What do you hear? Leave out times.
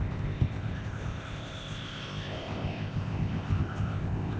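Model train running on a layout.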